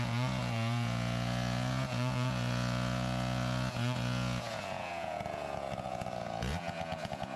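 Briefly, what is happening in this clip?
Chainsaw engine cutting a dead coconut palm trunk.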